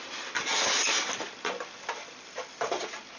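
Moulded polystyrene foam shipping case being pulled apart and handled: foam surfaces rubbing and scraping against each other in a few short scratchy bursts, the loudest about half a second in.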